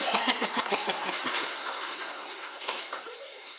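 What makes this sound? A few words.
toy wheels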